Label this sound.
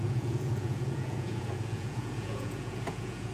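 rumble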